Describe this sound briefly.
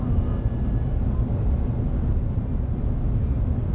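Steady road, tyre and wind noise inside the cabin of a BMW 330i (E90) at autobahn speed, with the 3.0-litre N52 straight-six running under it.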